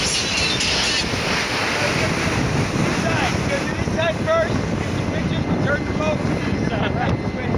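Wind buffeting the microphone over the steady rush of a high-speed tour boat running across open water. A few raised voices break through the noise around the middle.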